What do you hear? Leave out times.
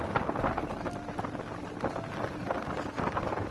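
Wind buffeting the microphone and water splashing along the hull of a small outrigger boat under way, a steady rushing noise full of short crackles.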